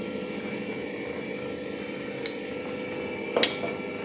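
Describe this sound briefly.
Stand mixer running steadily at a low speed, its motor humming as it mixes batter in a glass bowl.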